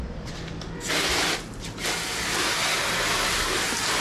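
Water jet sprayed onto a scooter: a short burst about a second in, then a steady spray from about two seconds in, over a steady low hum.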